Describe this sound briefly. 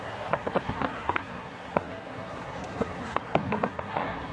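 Aerial firework shells bursting in the sky.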